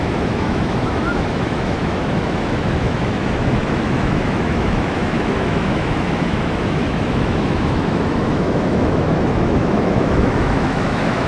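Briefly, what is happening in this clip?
Ocean surf breaking and washing up a sandy beach, a steady rush of waves with wind on the microphone.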